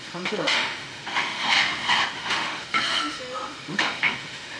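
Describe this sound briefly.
Aubergine pieces deep-frying in hot oil in a wok.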